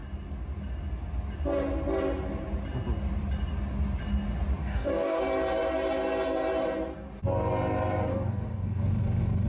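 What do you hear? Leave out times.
Approaching diesel freight locomotive sounding its multi-note air horn.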